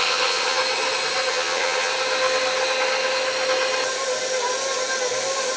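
KitchenAid stand mixer running with its spiral dough hook, kneading bread dough: a steady motor whine with one held note, shifting slightly about four seconds in.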